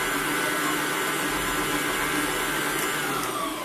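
Sokany planetary stand mixer running steadily, its motor whine and whisk churning cream. About three seconds in, the whine falls in pitch and gets quieter as the speed dial is turned back.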